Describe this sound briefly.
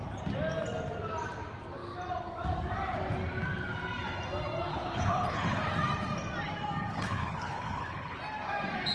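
Live youth basketball in a large gym: a basketball bouncing on the hardwood floor amid many overlapping voices calling out.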